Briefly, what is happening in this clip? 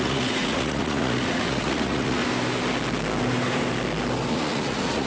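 A passenger boat's engine drones steadily under way, with the rush of its wake and wind.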